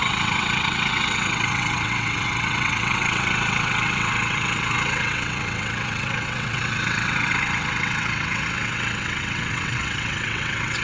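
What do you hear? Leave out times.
Small engine of a walk-behind mini power tiller running steadily as the tiller's rotary tines work through soil.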